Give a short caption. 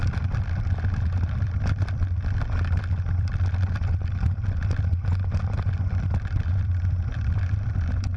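Mountain bike descending a rough dirt and rock trail, heard through a bike-mounted action camera: a steady low rumble of wind and vibration with frequent small knocks and rattles as the bike hits bumps.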